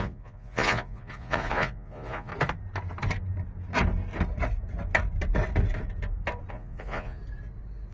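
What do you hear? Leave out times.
Plastic instrument-cluster bezel of a 1997 Ford F-150 being worked free of the dash and handled: an irregular run of plastic clicks, snaps and knocks as the trim and its clips come loose.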